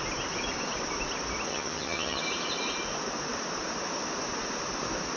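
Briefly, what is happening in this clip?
Steady rushing of flowing creek water over rocks, under a constant high insect drone.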